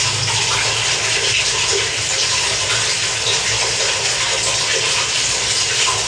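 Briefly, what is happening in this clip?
Water running steadily from a tap, with occasional knocks and clatters of bathroom cleaning.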